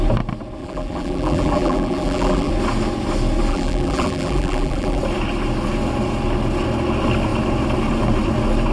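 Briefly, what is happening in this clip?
Evinrude outboard motor running at speed while the boat tows a tube, its engine note steady over the rush of wind and water.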